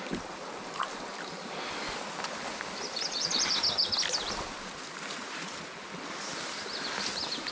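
Steady rushing of a brook's flowing water. A high, rapid chirping comes in two spells, about two and a half seconds in and again near the end, and there is a single sharp click about half a second in.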